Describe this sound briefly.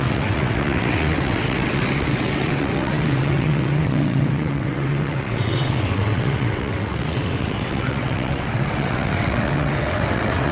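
Diesel engine of a large tour coach running as the bus moves off and rolls past close by, with road traffic noise around it.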